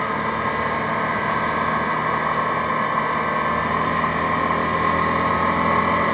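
Yamaha Grizzly 550 ATV's single-cylinder engine running steadily while riding, growing a little louder near the end.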